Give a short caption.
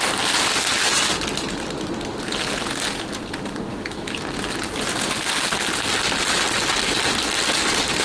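Plastic wrapping crinkling and rustling as gloved hands unwrap clothing.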